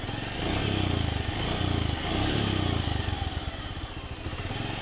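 Bajaj Pulsar 150's single-cylinder four-stroke engine running at a standstill just after being started with a newly fitted oil cooler, its level swelling and easing a couple of times.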